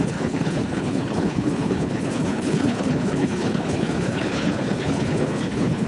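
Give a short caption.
Railway train running along the track: a steady, even rumble that holds without a break.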